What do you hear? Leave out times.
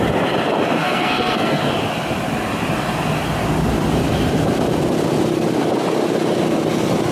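Airbus A319's CFM56 turbofan engines running at taxi power.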